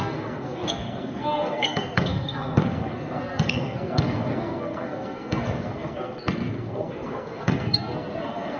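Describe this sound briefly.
Basketball bouncing repeatedly on a hardwood gym floor.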